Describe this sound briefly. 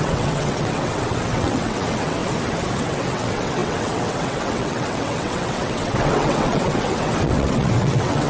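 Steady rain falling, with low rolls of thunder.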